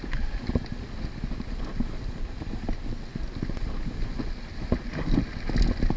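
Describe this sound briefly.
Mountain bike rolling over a dirt trail: a steady low rumble from the tyres and wind, with frequent irregular knocks and rattles as the bike jolts over bumps.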